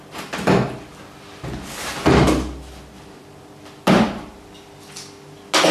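Cardboard shipping box being opened and handled: about five separate thumps and scrapes of cardboard, the loudest about two seconds in.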